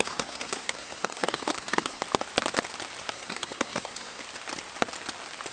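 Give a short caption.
Rain falling on a tarp shelter.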